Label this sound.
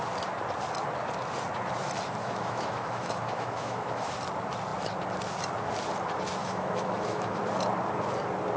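footsteps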